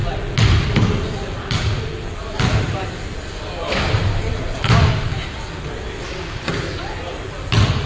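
Basketballs bouncing on a hardwood gym floor: about five separate thuds, irregularly spaced, each with a short echo in the hall.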